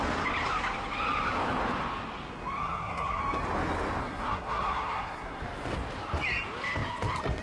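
Cars, police cars among them, pulling up fast and braking with tires squealing, while a siren wails up and down. There is a run of sharp knocks near the end.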